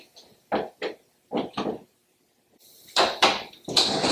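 Hollow-core bifold closet doors being pulled open and shut by a new bar handle: a string of short knocks and clacks from the panels and hinges, louder and busier near the end.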